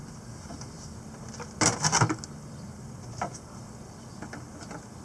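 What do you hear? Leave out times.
Handling noise: two clusters of short knocks and rattles.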